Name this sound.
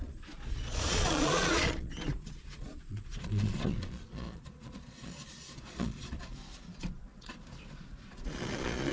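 cordless drill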